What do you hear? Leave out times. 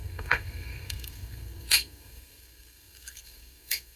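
Vintage Victorinox 84mm Camper Swiss Army knife being worked to free its tools during cleaning, its springs giving sharp snaps.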